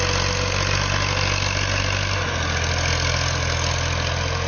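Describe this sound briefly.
Fiat tractor's diesel engine running steadily under load as it pulls a cultivator through the soil.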